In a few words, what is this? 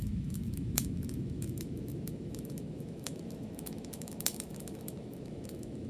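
wind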